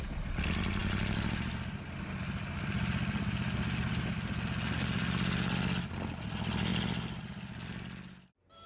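Motorboat engine running steadily at speed, with water rushing past the metal hull; it fades out near the end.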